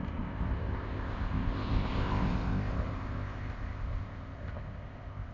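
A car passing along the street: its engine and tyre noise swells to a peak about two seconds in, then fades away over a steady low rumble.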